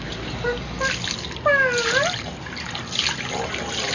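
Water trickling and splashing, with one short high-pitched voice about one and a half seconds in.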